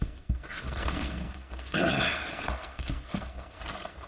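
Sports-card packs and cards being handled: scattered taps and clicks with rustling, and a brief louder rustle about one and a half seconds in.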